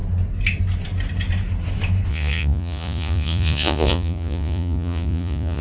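Small clicks, knocks and rustles of someone getting ready to leave in a small entryway, over a steady low hum, with a cluster of louder handling sounds a little past the middle.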